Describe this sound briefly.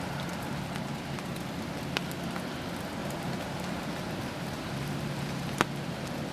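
Steady rain, with scattered drops ticking sharply on a nearby surface and a low steady hum underneath.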